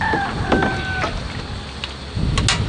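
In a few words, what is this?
pouring water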